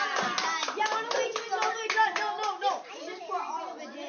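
A class of children clapping and calling out together, many voices overlapping, dying down near the end.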